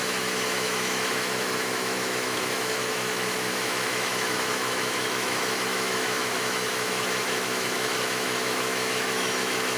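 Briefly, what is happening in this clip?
Bench grinder with a wire wheel running steadily, a metal mower part held against the spinning wire brush to clean off rust and old grass. A steady motor hum sits under a continuous scratchy hiss of the bristles.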